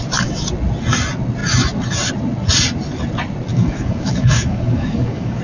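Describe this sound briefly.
Wax crayon drawn across a paper plate in short zigzag strokes.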